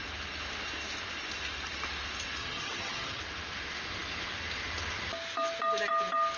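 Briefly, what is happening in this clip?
A pot of dark tamarind liquid boiling hard, a steady bubbling hiss.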